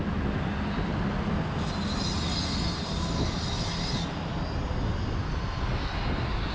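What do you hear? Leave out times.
Construction machinery running steadily while a pile driver works on a steel sheet wall.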